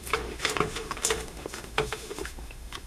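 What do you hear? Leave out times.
Close-miked eating of chocolate ice cream.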